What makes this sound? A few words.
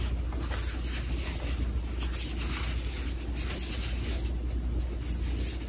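pastry rustling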